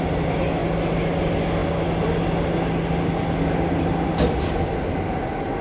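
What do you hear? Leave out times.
Busan Metro Line 1 subway train running, heard from inside the car: a steady rumble of wheels and running gear with a low steady hum.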